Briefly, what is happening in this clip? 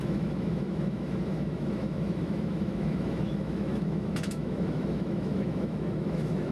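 Cabin noise inside a Boeing 737-800 taxiing, its CFM56-7 engines running at low taxi power.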